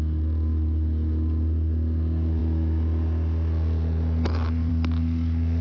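Small outboard motor running steadily at a constant speed, driving a small open boat through choppy water. Two short sharp knocks come about two-thirds of the way through.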